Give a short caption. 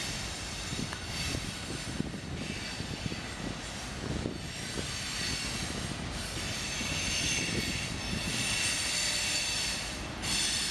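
Freight train of tank cars rolling through a curve, with a steady rumble and clatter from the cars. High-pitched wheel squeal rises and fades several times over the passage.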